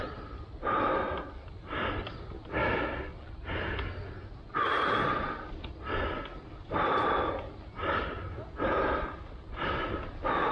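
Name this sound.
breathing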